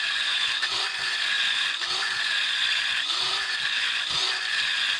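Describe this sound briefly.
Angle grinder grinding the metal casing of an electric water-pump motor.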